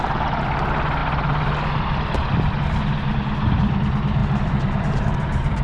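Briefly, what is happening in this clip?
Steady engine drone with a low hum.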